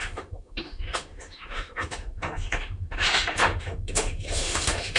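Vinyl record and its sleeves being handled: a string of light clicks and taps, with a longer stretch of sliding and rustling about three seconds in.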